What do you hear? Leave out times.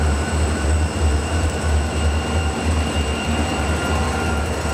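Freight train led by EMD SD40-2 diesel locomotives approaching and passing, the diesel engines running with a steady low rumble.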